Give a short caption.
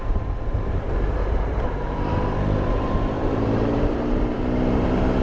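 Triumph Tiger Explorer 1200's three-cylinder engine under way, its note climbing several times under acceleration and dropping back between, over steady wind and road rush.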